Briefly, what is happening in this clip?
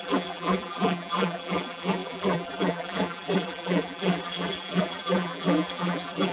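C58 steam locomotive working hard up a steep grade.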